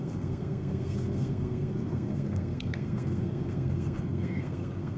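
Pen writing on paper: faint scratching strokes over a steady low hum.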